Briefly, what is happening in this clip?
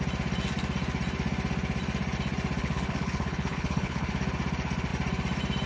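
Small gasoline engine idling steadily, most likely the portable band sawmill's engine left running while the log is turned, with no change in speed or load.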